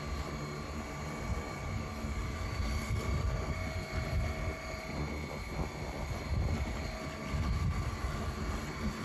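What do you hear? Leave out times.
High-pressure washer running with a steady whine, its water jet hissing and spattering against a Honda self-propelled mower's cutter deck and the gravel around it.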